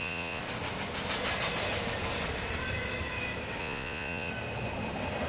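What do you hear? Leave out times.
Cars of an intermodal container freight train rolling past with a steady, loud rumble and wheel clatter.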